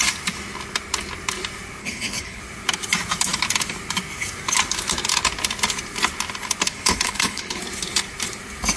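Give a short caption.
Hard plastic pieces of a Crazy Octahedron Plus twisty puzzle clicking and clattering against one another as it is put together by hand, in irregular runs of light clicks.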